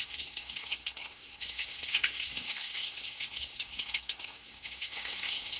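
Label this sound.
water pouring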